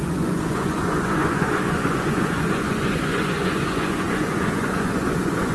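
Distant steam train approaching, a steady rumbling noise that grows slightly louder as it draws nearer, under the hiss of a mono Super 8 sound track.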